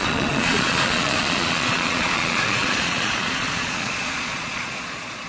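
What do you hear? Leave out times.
Kärcher BD 50/50 CS walk-behind scrubber-dryer running steadily, its suction motor and scrubbing brush making a constant whirring hiss.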